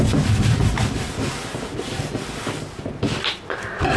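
Hands rubbing and smoothing freshly glued paper flat against an envelope: a dry swishing rub of palms and fingers on paper, with a couple of sharp paper clicks near the end.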